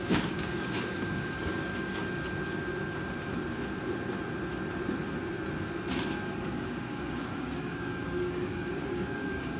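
A few short clicks and knocks from handling a broken plastic handle from a polishing kit, over a steady background hum with a faint constant high whine.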